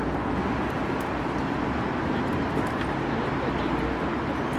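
Steady outdoor background noise of motor traffic: a continuous, even hum and hiss with no distinct events.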